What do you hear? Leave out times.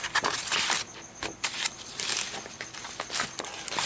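Sheets of acrylic-painted paper prints being shuffled and flipped over by hand, rustling and crinkling in irregular bursts, with two louder spells of handling.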